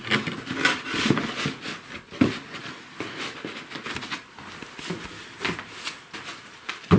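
Paper booklets rustling and being set down with soft slaps on an oilcloth-covered table as they are sorted and stacked, in irregular bursts with a few sharper knocks.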